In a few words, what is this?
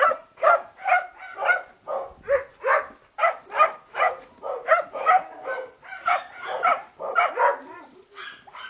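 dog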